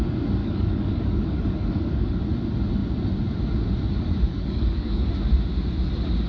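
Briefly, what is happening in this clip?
Cabin noise of a Boeing 737-800 taxiing, heard from a seat beside the wing: its CFM56 engines run steadily under a constant low rumble.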